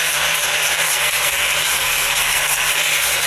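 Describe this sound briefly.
Electric angle grinder running steadily, its spinning disc rubbing and sanding over carved pine wood. The motor's hum holds nearly level under a continuous abrasive hiss.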